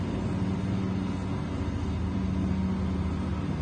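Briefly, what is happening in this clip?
L&T 300 hydraulic excavator's diesel engine running steadily under load as it digs and lifts a full bucket of earth.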